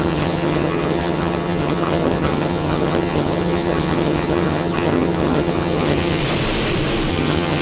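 A concrete pipe-making line running: the hanging roller pipe machine and its feed conveyor make a loud, steady mechanical din with a deep rumble. A higher hiss builds in about five and a half seconds in.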